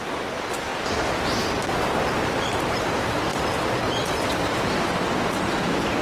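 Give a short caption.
Forest ambience.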